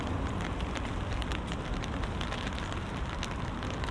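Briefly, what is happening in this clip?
Rain falling on an umbrella overhead, a dense crackle of countless small drop ticks.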